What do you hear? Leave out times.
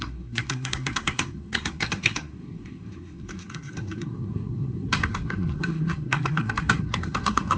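Typing on a Tecware B68 65% mechanical keyboard with stock Gateron Brown tactile switches and PBT keycaps, neither lubed nor modded.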